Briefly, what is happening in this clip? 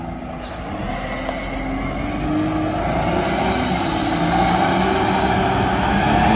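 Iveco side-loading garbage truck working a bin collection. Its engine and hydraulic arm run while a wheelie bin is lifted and emptied.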